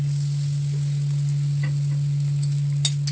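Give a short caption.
Potato slices frying in a grill pan.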